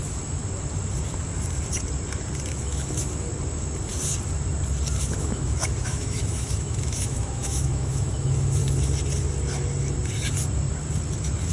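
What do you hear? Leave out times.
Outdoor background with a steady high-pitched insect drone and a low hum.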